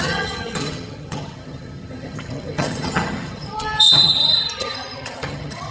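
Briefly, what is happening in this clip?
A basketball bouncing and knocking on a hardwood court.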